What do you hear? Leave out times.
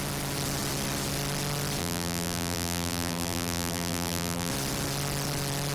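Small FPV quadcopter's motors and carbon fibre propellers whirring steadily, the pitch drifting slightly up and down with throttle changes, over a constant hiss.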